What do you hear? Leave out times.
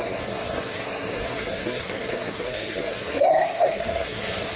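Waterfall rushing steadily over rock.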